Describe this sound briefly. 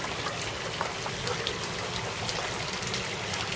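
Water from a small lawn sprinkler spraying onto wet asphalt: a steady hiss of falling water with many small ticks of drops landing.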